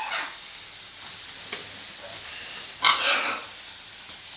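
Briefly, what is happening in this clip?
Pet parrots calling.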